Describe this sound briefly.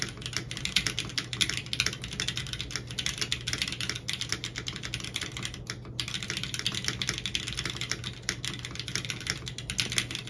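Typing on a Mercutio 40% mechanical keyboard with stem-lubed Gateron Yellow KS-3 linear switches and blank ABS keycaps, in a two-plate FR4 sandwich case with no foam.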